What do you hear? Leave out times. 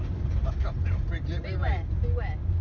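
A car's engine and tyres make a steady low rumble, heard from inside the cabin while driving.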